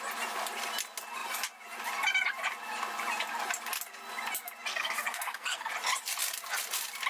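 Hard plastic parts of a baby swing clicking and knocking together as the tubes are fitted and handled, in a run of irregular short clicks.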